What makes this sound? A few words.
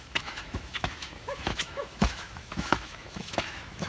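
footsteps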